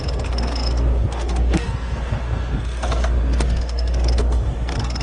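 Sailboat sheet winch cranked with a winch handle to haul out the headsail, its pawls clicking in repeated quick runs with short pauses between turns. A steady low rumble runs underneath.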